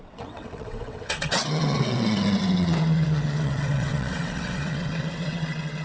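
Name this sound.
boat engine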